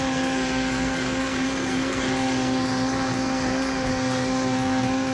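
Vitamix blender motor running at a steady high speed, puréeing hot tomato soup until smooth: a loud, even whine whose pitch holds level, cutting off suddenly.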